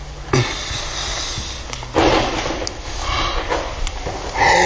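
A few soft thumps and rustles as a toddler pushes a cushion down onto someone's head, with a brief high voice near the end.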